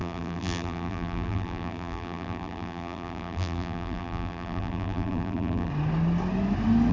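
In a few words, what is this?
truck engine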